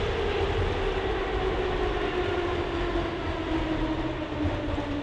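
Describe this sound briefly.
Soviet-built 81-717-type metro carriage heard from inside while running: a loud, steady rumble of wheels and running gear, with a gear and traction-motor whine whose pitch falls steadily as the train slows.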